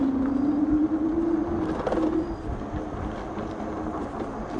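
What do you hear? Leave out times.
E-bike's electric hub motor whining under throttle over a steady rush of wind and tyre noise.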